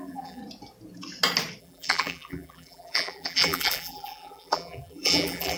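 A metal spoon clicking and clinking lightly on a plate during eating, a handful of short, irregularly spaced clicks, the loudest near the end.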